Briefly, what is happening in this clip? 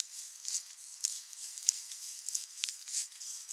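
Light rain pattering and dripping around the listener, with many small sharp drops and the soft, regular scuff of footsteps on wet ground at walking pace.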